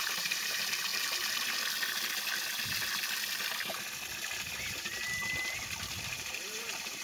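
Steady outdoor hiss with low, uneven rumbling in the middle as the camera is carried along, and a short high whistled note about four and a half seconds in.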